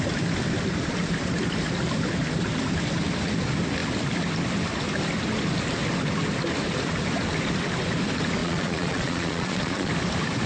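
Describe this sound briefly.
Shallow spring water flowing in a thin sheet over the forest floor and a wet meadow, a steady rushing and rippling.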